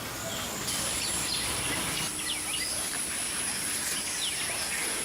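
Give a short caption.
Outdoor ambience of birds chirping and calling in short scattered notes.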